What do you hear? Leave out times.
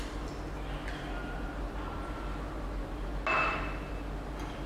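Rinse water poured out of a glass teapot into a ceramic bowl, trickling and dripping, with small glass clinks.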